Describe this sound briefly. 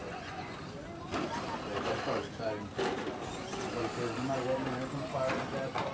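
Electric radio-controlled short-course trucks driving on a dirt track, their motors and drivetrains whining up and down in pitch with the throttle, with a few sharp knocks scattered through.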